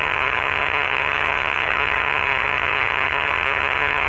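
Open air-to-ground radio channel from the Apollo 15 lunar surface communications between transmissions: a steady hiss with a low hum and a faint steady tone running under it.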